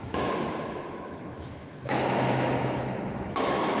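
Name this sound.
badminton racket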